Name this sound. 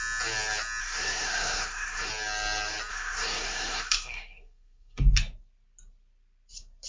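electric eraser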